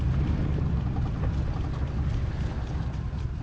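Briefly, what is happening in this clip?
Vehicle engine running steadily at low speed, a low rumble with a faint thin steady whine over it.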